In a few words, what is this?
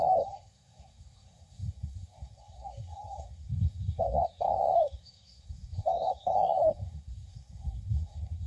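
bird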